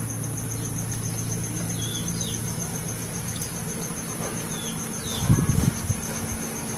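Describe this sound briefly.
Insects chirring steadily in a high, rapidly pulsing trill.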